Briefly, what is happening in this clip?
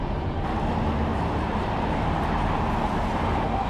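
Steady motorway traffic noise, a continuous tyre-and-engine hum with no distinct knocks.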